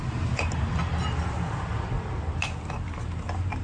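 A few sharp clicks and light taps as a rag is tucked around the hub and a flat pry bar is set against the steel wheel rim, the loudest click about two and a half seconds in, over a low steady hum.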